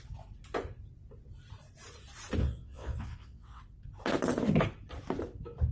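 Metal clinks, knocks and scraping from hands working the top hanging rail of a sliding wardrobe door, with the loudest cluster of knocks about four seconds in.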